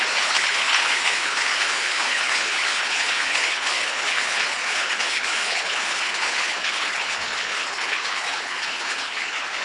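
A congregation applauding steadily, the clapping slowly dying down near the end.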